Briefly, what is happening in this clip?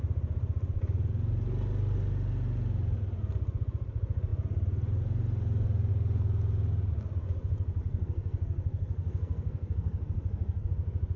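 Yamaha motor scooter running while being ridden along a street, its engine sound mixed with heavy low wind rumble on the microphone.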